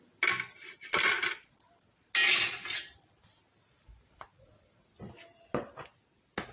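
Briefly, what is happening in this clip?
Clear plastic steamer tray clinking and clattering as wontons are set on it and it is handled.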